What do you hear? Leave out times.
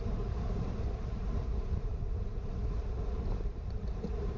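Loud, steady wind rush on a GoPro's microphone riding a road bicycle at racing speed, mixed with tyre and road noise.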